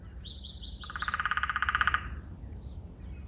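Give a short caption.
Woodpecker drumming.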